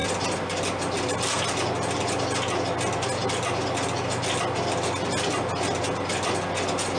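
Relays and crossbar switches of a 1971 Fujitsu crossbar PBX clicking at irregular intervals over a steady hum, as the switch sets up a call to a busy line.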